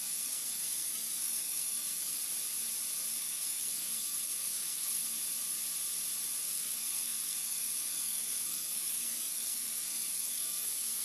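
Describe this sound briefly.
Steady hiss of compressed air from the pneumatic vacuum system holding the suction-cup grippers.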